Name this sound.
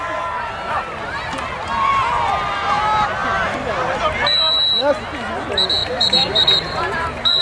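whistle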